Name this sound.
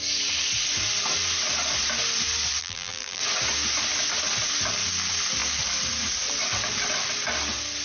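frying pan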